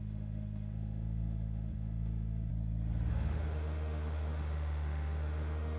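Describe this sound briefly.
Toyota 2ZZ-GE 1.8-litre four-cylinder engine in a Lotus Elise, held at a steady raised speed of about 2,000 rpm on its first start with a new hardened intake camshaft: the camshaft break-in run.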